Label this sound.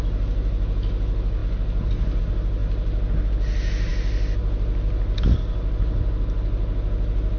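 engine drone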